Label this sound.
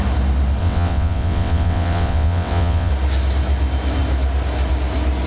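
freight train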